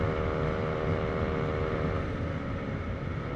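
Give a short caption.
Motorcycle engine running on the road, with wind and tyre noise.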